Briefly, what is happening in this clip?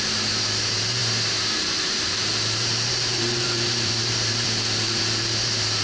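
Random orbital sander running steadily on the wooden top of a piano bench: a loud, even hiss over a low motor hum, without a break.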